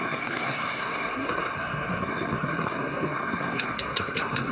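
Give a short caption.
Underwater sound of scuba divers breathing through regulators.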